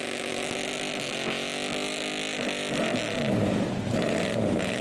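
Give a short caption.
Pickup truck engine revving hard under load as it tows a stuck pickup out of soft, muddy ground on a tow strap.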